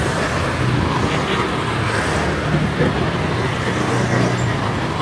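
Steady hum of passing city street traffic.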